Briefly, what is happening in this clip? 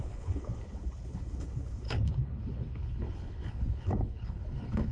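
Wind buffeting the microphone over water noise on an open boat at sea, with several sharp knocks and clicks from handling the fishing rod and cranking a spinning reel.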